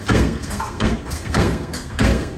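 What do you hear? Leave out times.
Basketballs being shot rapidly at an arcade basketball machine with a nylon net.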